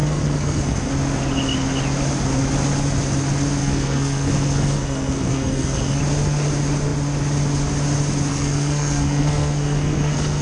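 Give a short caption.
Jet ski engine running steadily at cruising speed, its pitch holding nearly level, over a steady rush of water spray, heard from on board.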